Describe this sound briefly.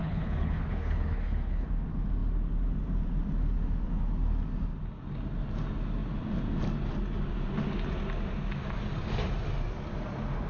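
Street traffic: motor vehicle engines running close by, with a steady low hum and scattered clicks.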